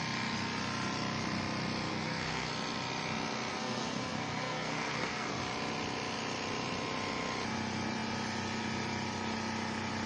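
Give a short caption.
Richpeace computer-controlled quilting machine running steadily as its gantry-mounted sewing head stitches wavy lines through quilted mattress fabric, a constant mechanical hum.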